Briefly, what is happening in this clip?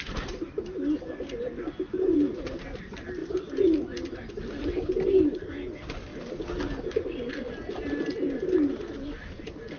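Pigeons cooing.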